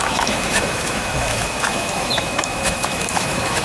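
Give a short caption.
Collared peccaries (javelina) rooting and feeding on rocky ground.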